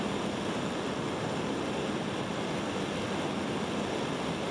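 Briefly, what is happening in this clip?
A 75-tonne kerosene and liquid-oxygen rocket engine for the Korean launch vehicle firing on a ground test stand, heard from a distance as a loud, steady rushing noise that holds constant without change.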